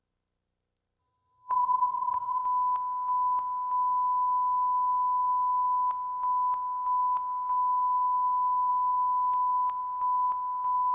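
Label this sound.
test tone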